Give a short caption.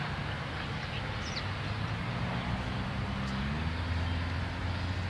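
Low, steady drone of a distant engine.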